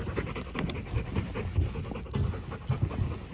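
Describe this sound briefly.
A dog panting close by, mixed with the wet squelching of gloved hands kneading raw ground meat and oatmeal in a stainless steel bowl.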